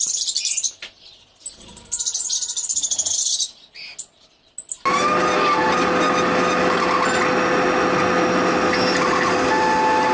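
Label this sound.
parrot, laser cutter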